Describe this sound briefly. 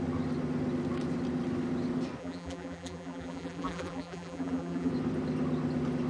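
A vehicle engine heard from inside the moving vehicle, droning at a steady pitch under load in three louder stretches, with quieter running between them.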